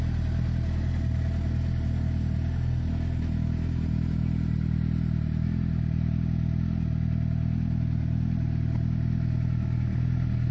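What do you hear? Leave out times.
Suzuki GSX-R 750's inline-four engine idling steadily after a cold start, through a Yoshimura slip-on exhaust.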